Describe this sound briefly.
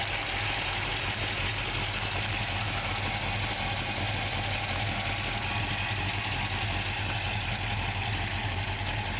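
1966 Ford Mustang GT K-code's 289 cubic-inch Hi-Po V8 idling steadily.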